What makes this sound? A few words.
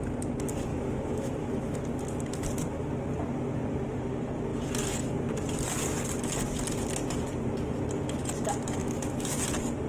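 aluminium foil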